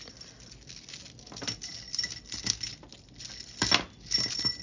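Metal costume jewelry clinking and jangling as it is sorted by hand, a series of small sharp clinks with a brief ring after each, the loudest a little before the 4-second mark and again near the end.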